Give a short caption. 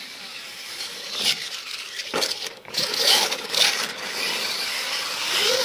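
Radio-controlled scale monster truck running on a dirt track: its motor revs up and down, the tyres spin and scrape in loose dirt, and the chassis knocks and thuds repeatedly as it hits ramps and lands.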